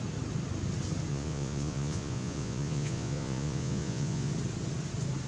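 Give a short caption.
Steady low rumble with an even hiss above it: outdoor background noise.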